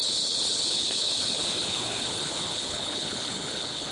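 Steady insect chorus, a continuous high shrill trill that eases a little toward the end, with one faint tick about a second in.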